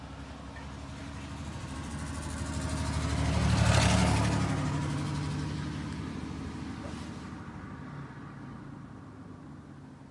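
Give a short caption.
A vehicle driving past.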